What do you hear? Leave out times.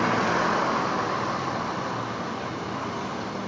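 Traffic noise.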